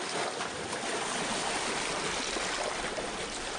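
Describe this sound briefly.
Small sea waves washing in between shoreline rocks and rushing over a rocky ledge, a steady churning wash that swells and ebbs.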